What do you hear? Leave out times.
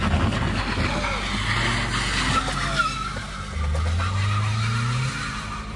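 Small Toyota Calya MPV climbing a steep, broken incline.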